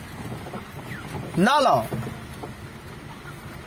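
Steady low rumble of a car's engine and tyres heard from inside the cabin while driving slowly on a rough dirt track. A short voiced exclamation rises and falls about halfway through.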